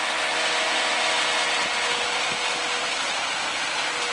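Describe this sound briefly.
Construction machinery running.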